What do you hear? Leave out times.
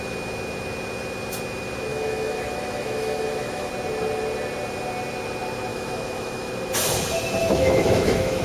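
Inside an Osaka Municipal Subway Midosuji Line 21 series car standing at a station: a steady hum from the car's equipment.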